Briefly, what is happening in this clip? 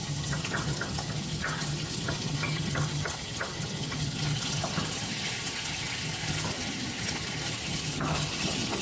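Diced onions sizzling in a frying pan, stirred with a wooden spoon that scrapes and knocks against the pan in scattered sharp clicks.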